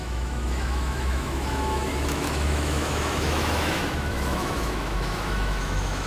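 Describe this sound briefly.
Road traffic.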